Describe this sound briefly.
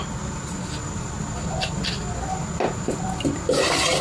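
A metal ladle and a stainless steel cooking pot clink sharply several times.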